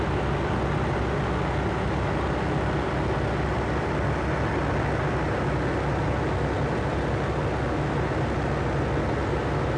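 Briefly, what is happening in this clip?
1946 Aeronca Champ's engine and propeller running steadily in flight, heard from inside the cabin.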